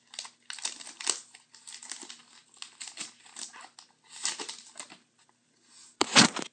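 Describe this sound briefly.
Foil wrapper of a Pokémon card booster pack crinkling and tearing as it is opened by hand: a long run of irregular rustles and rips.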